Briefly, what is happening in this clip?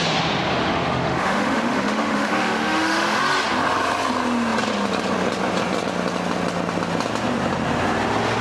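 Manual Chevrolet Corvette C5's V8 engine accelerating hard through the gears.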